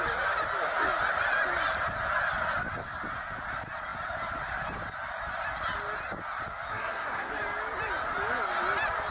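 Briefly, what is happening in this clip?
A huge flock of snow geese calling all at once: a dense, unbroken chorus of honking.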